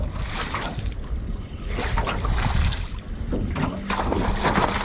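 Wind buffeting the microphone, with water slapping against the hull of a small aluminium boat. A short steady low hum comes in about four seconds in.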